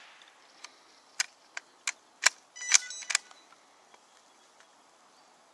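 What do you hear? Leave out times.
A .22 bolt-action rifle fires one shot.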